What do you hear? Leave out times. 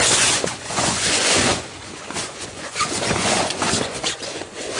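Irregular rustling and scraping of fabric and gear on a tarp ground sheet as a person kneels and crawls into a low shelter, with a few sharp clicks along the way.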